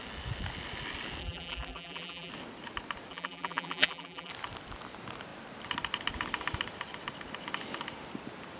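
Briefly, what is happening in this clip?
Wind buffeting the camera microphone.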